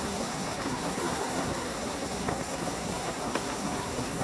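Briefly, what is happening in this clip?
Helicopter rotor and engine noise heard from aboard a doors-off helicopter, mixed with wind rushing over the microphone. It runs steadily.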